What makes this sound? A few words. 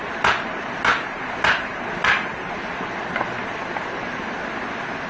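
chopping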